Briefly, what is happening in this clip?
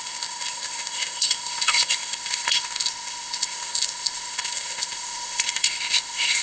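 Irregular sharp clicks, ticks and short scrapes of a screwdriver tip picking and scraping glass-hard brazing flux off an old cast-iron lathe tailstock, with the casting knocking and shifting on a metal bucket.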